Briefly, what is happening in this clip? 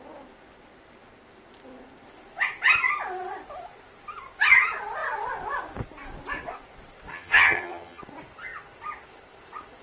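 Three-week-old Australian Labradoodle puppies yelping and squealing while they tussle. Short high calls fall in pitch and come in bunches, with a few quiet gaps between.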